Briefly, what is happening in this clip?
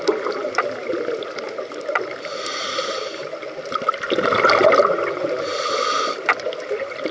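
Scuba breathing through a regulator underwater.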